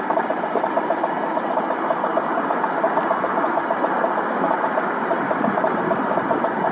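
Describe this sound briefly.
Aircraft engine running steadily with a fast, even flutter.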